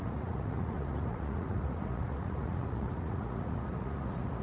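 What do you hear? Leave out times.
Steady low rumble of motor vehicles with a faint constant hum, unbroken and even in level.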